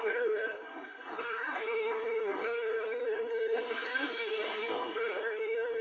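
Lionel Union Pacific Big Boy model locomotive's sound system blowing a steam whistle in one long, steady blast of about five seconds, starting a little over a second in, over a steam hiss, as the engine begins to pull away.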